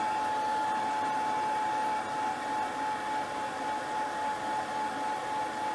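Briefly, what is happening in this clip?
Handheld hair dryer running steadily.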